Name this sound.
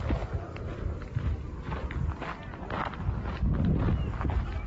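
footsteps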